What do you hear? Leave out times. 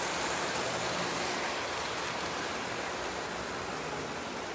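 Several Lionel O-gauge model trains running on three-rail track: a steady rumble and clatter of wheels and motors.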